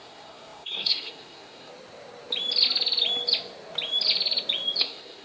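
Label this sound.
songbird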